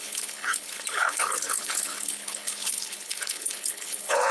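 Dogs vocalizing: a few short, pitched whines and yips, then one louder, drawn-out bark about four seconds in.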